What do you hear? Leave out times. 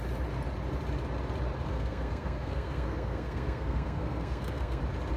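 Steady, loud rumble of a moving train locomotive running along the track, heard from on board at the front of the locomotive.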